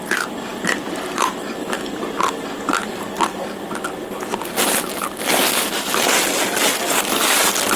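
A mouthful of raw, uncooked rojolele rice crunching between the teeth, sharp crunches about every half second, crunchy like crackers. In the second half a denser crackling rustle joins in as a hand digs into the rice in a plastic bag.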